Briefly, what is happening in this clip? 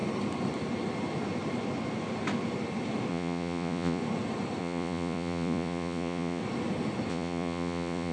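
Cabin noise of a Boeing 747-436 taxiing, its Rolls-Royce RB211-524H engines running at taxi power: a steady rumble and hiss.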